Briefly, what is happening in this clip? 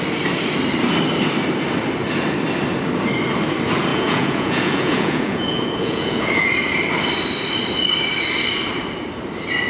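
R160A-2 subway train pulling out of the station and running off into the tunnel, its wheels and motors a steady rumble.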